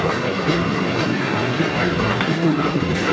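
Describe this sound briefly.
Tank cars of a freight train rolling past, steel wheels clacking over the rail joints.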